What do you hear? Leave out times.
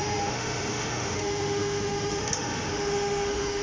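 Steady hum with a faint hiss.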